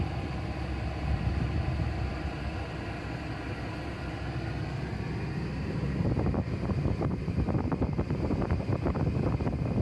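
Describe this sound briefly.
Subaru kei car's engine idling, heard from inside the cabin as a steady low hum, with the air-conditioning blower rushing from the dash vents.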